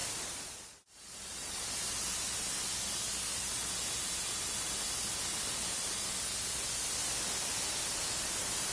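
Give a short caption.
Plasma cutting torch on a CNC plasma table cutting 5/8-inch steel plate.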